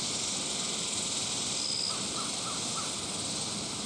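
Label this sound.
insects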